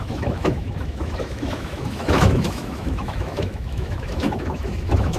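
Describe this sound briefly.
Wind rumbling on the microphone over water moving around a boat, broken by a few sharp knocks.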